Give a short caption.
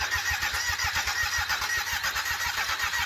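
Yamaha Apex snowmobile engine, a four-cylinder four-stroke, being cranked over by its starter in an even rhythm without firing.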